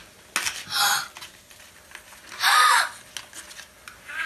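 A child's sharp, excited gasp about two and a half seconds in, with a smaller breathy sound about a second in. Light clicks and rustling come from paper gift packaging being handled.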